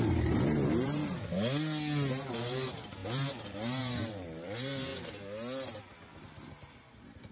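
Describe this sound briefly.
KTM enduro motorcycle engine revved hard in repeated bursts, the pitch swinging up and down several times, as the bike fights up a steep muddy slope with its rear wheel digging into the mud.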